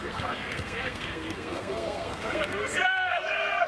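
Several people shouting and calling out on a football pitch, their voices overlapping, with one loud, high-pitched shout about three seconds in.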